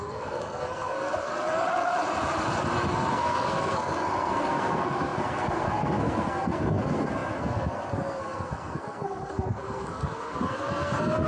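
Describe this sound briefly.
Electric dirt bike's motor whining.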